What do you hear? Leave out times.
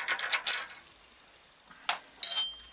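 Irregular metallic clicks, clinks and knocks of steel tooling being handled at a mill/drill: a drill chuck on its arbor being fitted and worked at the spindle.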